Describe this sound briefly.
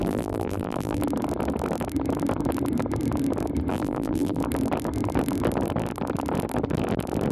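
Steady rumbling noise with dense crackling rattle and a low hum, picked up by an action camera's microphone as it moves slowly up a paved road.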